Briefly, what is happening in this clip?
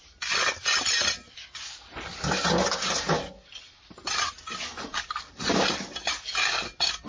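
Steel mason's trowel scraping and tapping wet mortar along a course of red bricks: irregular scrapes and clinks of metal on cement and brick.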